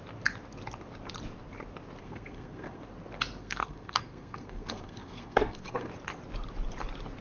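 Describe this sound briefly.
Close-miked eating of tteokbokki and fried fish cake: chewing and biting, with scattered short crunches and clicks.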